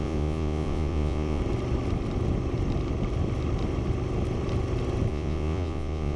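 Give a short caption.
Moto Guzzi Stelvio motorcycle's transverse V-twin running at a steady cruise.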